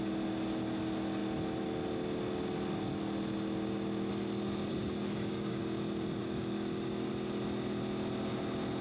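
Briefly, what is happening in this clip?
2015 Yamaha R1M's crossplane-crank inline-four engine running through an Akrapovic exhaust, holding a steady pitch as the bike cruises at a constant speed, over a steady rush of noise.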